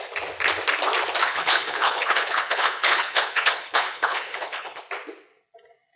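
A small audience clapping for about five seconds, then dying away. The claps are closely packed but can still be heard one by one.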